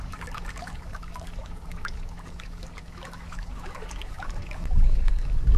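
Water lapping and trickling against a rocky shoreline, with faint scattered clicks. About five seconds in, a loud low rumble of wind buffeting the microphone takes over.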